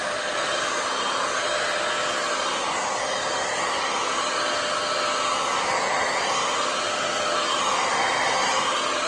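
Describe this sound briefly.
Handheld electric heat gun blowing steadily on its low fan setting at about 500 degrees, held over fresh epoxy resin to pop surface bubbles.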